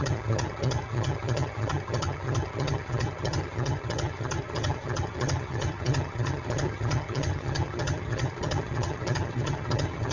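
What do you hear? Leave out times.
1952 Gardner 2LW two-cylinder diesel engine.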